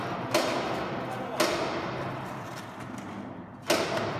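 Hammer blows on steel: three sharp metallic clangs, the first two about a second apart and the third some two seconds later, each leaving a short ring that echoes in a large workshop hall.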